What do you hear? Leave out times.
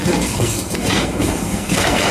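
Handling sounds of someone settling at a classroom desk: clothing and bag rustling in two stretches.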